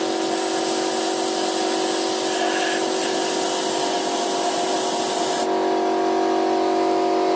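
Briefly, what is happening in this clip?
A piston air compressor runs steadily while compressed air hisses from a blow gun into a burning intake manifold to fan the fire that burns out the carbon deposits.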